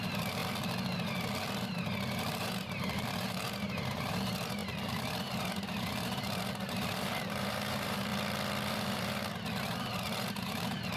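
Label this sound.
tractor engine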